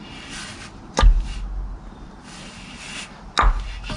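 Two sharp knocks about two and a half seconds apart, each with a dull thud, between short bursts of rustling, as hands work at a spark plug wire in a car's engine bay.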